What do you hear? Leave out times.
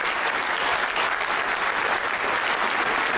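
A large audience applauding at length, a dense, steady crackle of many hands clapping: a standing ovation.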